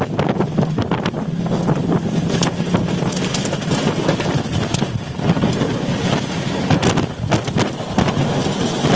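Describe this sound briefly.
Tornado-driven rain and wind lashing a car, heard from inside the cabin: a loud, dense rush with a constant rapid patter of hits on the windshield and body.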